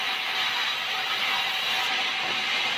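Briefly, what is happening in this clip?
Band sawmill running: the saw blade and its drive give a loud, steady high-pitched hiss with a faint underlying hum.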